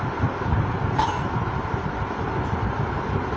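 Steady low rumbling background noise with no speech, and one brief faint sound about a second in.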